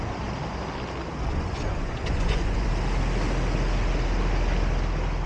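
Boat engine running with a steady low hum, mixed with wind buffeting the microphone and the wash of water; it grows a little louder about one and a half seconds in.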